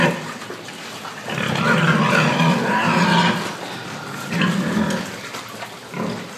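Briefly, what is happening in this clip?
Pigs grunting and calling as they eat dead chickens, in three bouts.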